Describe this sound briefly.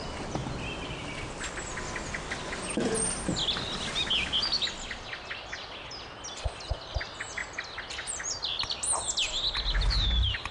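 Outdoor cooking sounds under chirping birdsong.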